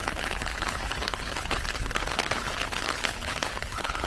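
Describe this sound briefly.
Steady rain: a dense, even patter of raindrops.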